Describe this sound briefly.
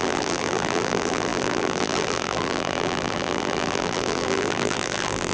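Garden hose spraying water onto cars, a steady rushing hiss.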